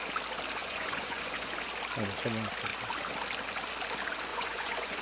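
Steady trickle of running water from a garden pond's cascades between its basins, with a brief murmur of a voice a little past two seconds in.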